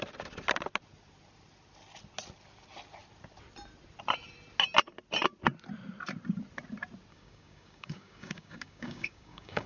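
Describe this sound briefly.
Clinks, knocks and taps of camp cooking gear being handled.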